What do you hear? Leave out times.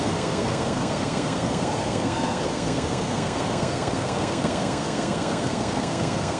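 Mountain stream rushing steadily over a rock slab in small cascades.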